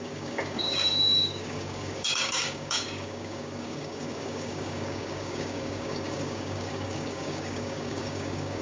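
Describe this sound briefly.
Metal spatula clanking and scraping against a stainless steel pot while chicken pieces are stirred, in irregular knocks over a steady hum.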